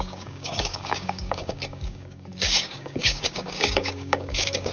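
Fabric rustling and brushing as hands pull it tight over the edge of a wooden canvas frame, in a few short swishes with faint clicks between them.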